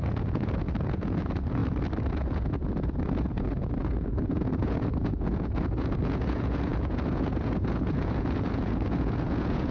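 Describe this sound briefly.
Caterham Super 7 engine running hard around a track, heard from the open cockpit. The engine note rises and falls as it is driven, under steady wind buffeting on the microphone.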